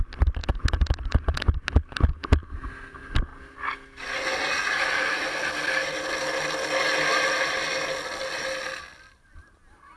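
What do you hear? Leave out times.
Fire-sport attack run heard from a camera on the running nozzle man.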